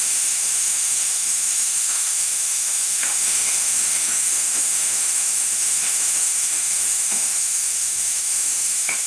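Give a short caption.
Boiled chickpeas sizzling in hot oil in a nonstick pan, a steady high sizzle that jumps up as they go in, with scattered clicks and scrapes of the spatula as they are stirred.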